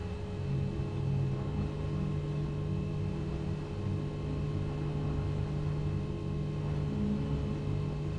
room, Novigrad, Croatia - wind instrument
room as wind instrument, refrigerator, with my soft contribution while opening/closing the doors
13 September 2012